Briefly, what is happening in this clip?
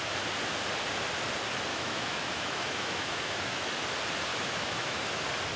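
Steady rushing hiss of river water spilling over a low stone weir.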